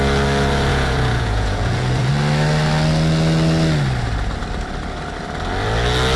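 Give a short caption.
Lazair ultralight's twin small two-stroke engines and propellers while taxiing: the throttle is opened and closed several times, the engine pitch rising and falling with each burst.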